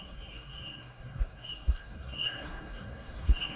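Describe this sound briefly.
Steady high-pitched chorus of insects such as crickets.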